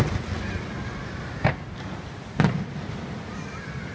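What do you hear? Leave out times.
Aerial firework shells bursting.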